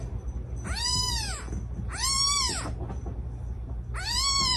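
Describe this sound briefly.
Ten-day-old kitten crying.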